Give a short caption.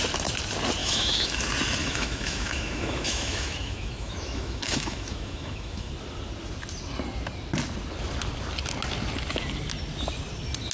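Dry sticks and twigs snapped by hand.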